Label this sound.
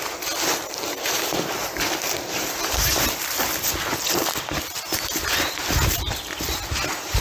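footsteps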